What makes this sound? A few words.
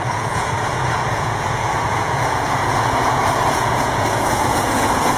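steam locomotive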